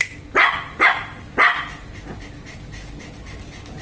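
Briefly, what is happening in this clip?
Small dogs in a pen barking in short, sharp yaps, after a few brief whines.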